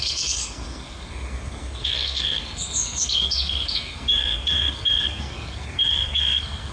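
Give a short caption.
Several songbirds singing and calling.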